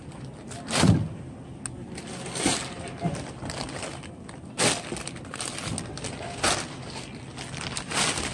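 Groceries being unloaded onto a checkout conveyor belt: irregular knocks, clatter and crinkling as jars, bottles and plastic-wrapped packages are set down and handled, with a sharper knock every second or two.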